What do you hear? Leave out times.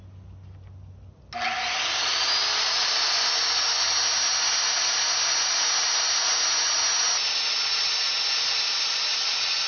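Circular saw spinning up to a steady high whine and cutting through wood.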